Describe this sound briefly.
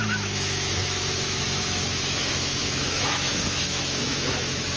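Pressure washer jet spraying water onto a car's paintwork: a steady hiss with a steady hum underneath.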